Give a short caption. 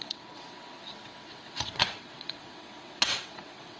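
A handful of short, sharp knocks and clicks, irregularly spaced, as a graphite ingot mould holding a cast Rose's metal bar is handled and set down on a hard worktop.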